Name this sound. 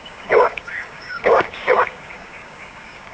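dog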